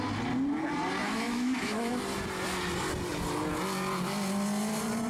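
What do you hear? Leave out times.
Ford Fiesta rally car's engine revving hard, its pitch climbing and dropping again and again through gearchanges and lifts for corners.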